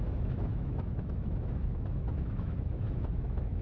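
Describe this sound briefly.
Steady wind buffeting on the microphone of a camera mounted outside a moving 2003 Subaru Forester, over a low road rumble as the car drives on a snow-covered road.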